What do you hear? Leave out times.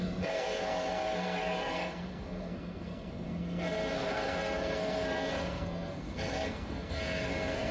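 Diesel freight locomotive air horn sounding a series of about six blasts, mostly long with one or two shorter, as the freight train rolls over a grade crossing. Under the horn, the cars passing close by make a continuous low rumble.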